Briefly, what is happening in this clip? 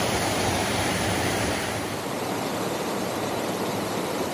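Steady rush of a mountain waterfall stream.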